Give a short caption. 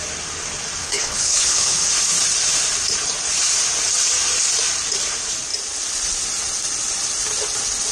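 Onion, tomato and spice masala sizzling in a hot kadai as it is cooked down with a little water.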